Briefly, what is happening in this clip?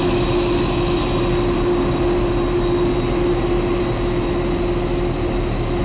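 Four General Electric CF6-80C2 turbofans of a Boeing 747-400 freighter running at taxi power: a steady whine over a deep rumble.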